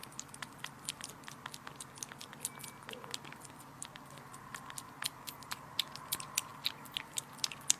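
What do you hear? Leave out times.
Short-legged blue-golden kitten eating raw meat and raw egg yolk from a plate: a steady run of small, irregular smacking clicks as it chews and licks, a few of them louder.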